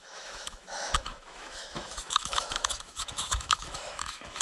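Footsteps crunching and scuffing on rocky ground, with many irregular sharp clicks, and panting breath between them.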